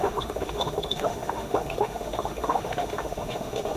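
Dry ice bubbling in a jar of warm water: a rapid, irregular gurgling as the carbon dioxide gas escapes through the water.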